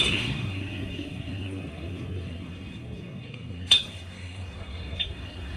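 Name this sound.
dishes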